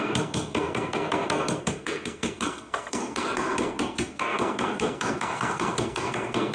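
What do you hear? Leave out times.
Wooden meat mallet pounding thin slices of beef under plastic wrap on a wooden cutting board.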